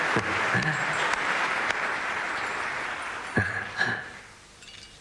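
Many people clapping in applause, with a couple of short cries over it, fading away about four seconds in.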